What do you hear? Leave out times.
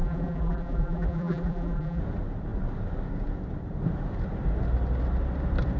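Steady road and engine noise inside a car cruising at highway speed, a low rumble throughout.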